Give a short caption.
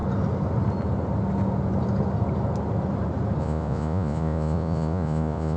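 Cruise ship Mein Schiff 4 under way, its machinery giving a steady low hum and rumble with one constant drone through it.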